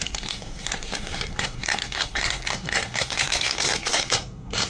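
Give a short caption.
Instant-noodle sauce packets crinkling as they are handled, torn open and squeezed out into the noodle cup: a string of crackles and rustles.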